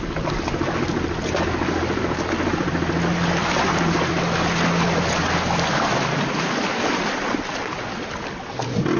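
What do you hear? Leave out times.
Small outboard motor running at a steady pitch as the boat moves across the water, with water splashing at the hull and wind buffeting the microphone.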